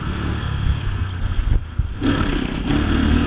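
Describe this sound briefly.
BHR 300 R motocross bike's engine revving hard and falling off again and again as it is ridden around a motocross track.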